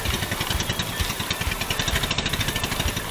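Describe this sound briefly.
Engine of a small motorized fishing boat running steadily while under way.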